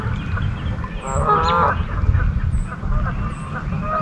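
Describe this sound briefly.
Geese honking across the water in three short bouts.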